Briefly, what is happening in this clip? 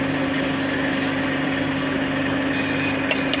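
A steady motor hum, with a few soft knocks as the damp sand mould is worked by hand.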